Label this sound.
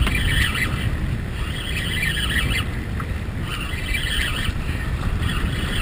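fishing reel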